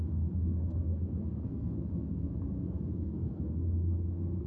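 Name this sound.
traffic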